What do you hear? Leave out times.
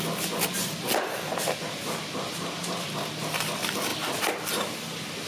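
Kitchen knife cutting a yellow bell pepper on a wooden cutting board.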